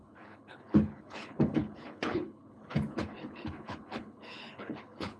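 Irregular thuds and bumps of feet landing and stamping on a living-room floor during a gymnastics floor routine, about ten of them, the loudest at the start and about a second in.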